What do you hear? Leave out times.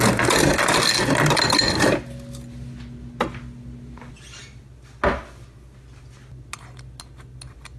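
Refrigerator door ice dispenser dropping ice cubes into a glass tumbler: a click as it starts.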